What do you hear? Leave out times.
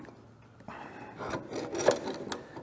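Metal parts clinking and clattering as a hydraulic control valve with steel brackets is handled and set onto its mounting plate.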